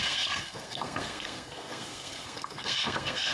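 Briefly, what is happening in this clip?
Wire whisk stirring semolina and milk in a coated metal saucepan, in quick scraping strokes against the pot.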